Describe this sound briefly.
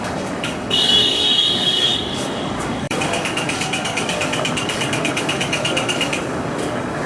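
A vehicle horn honking several times over steady city street traffic.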